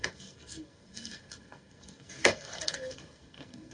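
Mostly near silence, broken by faint scattered clicks and rustles of a thin wicker strip being wound and pulled around a basket handle, with one sharper click about two and a half seconds in.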